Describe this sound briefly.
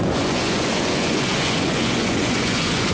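A Corvette ZR1's V8 and a turbocharged K20 four-cylinder in an Acura RSX, side by side. They cruise at a steady roll speed.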